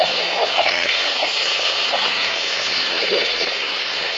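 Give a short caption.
A paramotor's engine and propeller running with a steady, high drone.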